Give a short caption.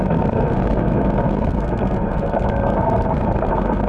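Golf cart driving: its motor running steadily while the tyres crunch over a dirt and gravel road.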